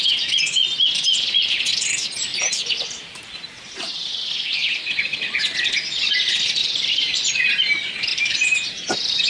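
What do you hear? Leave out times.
Many birds chirping and singing at once, a busy continuous chorus of short calls and trills.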